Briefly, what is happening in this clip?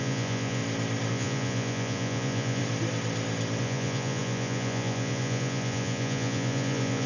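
A motor running steadily with an even, rapid mechanical pulse over a constant hum.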